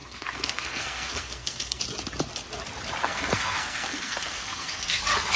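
Shallow stream trickling over stones, with a few brief high animal calls.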